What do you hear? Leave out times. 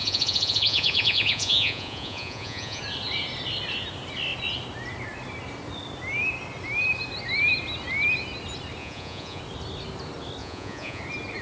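Birds chirping in the background: series of short, quick chirps.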